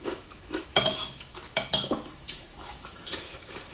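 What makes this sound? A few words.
cutlery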